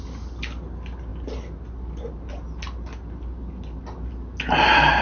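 A person chewing crunchy food with the mouth closed: scattered soft crunches and clicks, with a brief louder noise about five seconds in.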